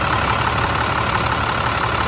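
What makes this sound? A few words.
truck engine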